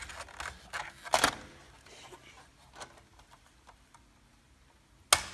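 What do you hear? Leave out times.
Scattered plastic clicks and knocks as the doors and bonnet of a Bruder toy Land Rover Defender are worked open and shut.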